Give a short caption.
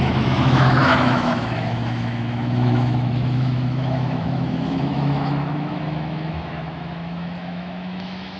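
Car engines passing one after another, their pitch rising and falling as the cars slow for the corner and accelerate away.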